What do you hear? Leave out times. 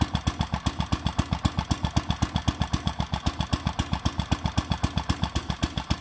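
1946 Fairbanks Morse Z Style D 2 HP single-cylinder, magneto-fired, throttle-governed engine running steadily, each firing stroke heard as an even rapid beat.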